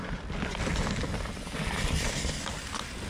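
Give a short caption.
Mountain bikes ridden past on a dirt forest singletrack, one after another.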